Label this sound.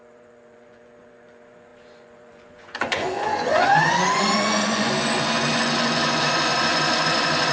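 electric motor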